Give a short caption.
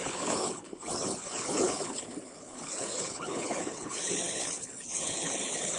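Scale RC rock crawler trucks climbing loose rocky ground: small electric motors and drivetrains running in several surges, with tyres crunching over rock and gravel.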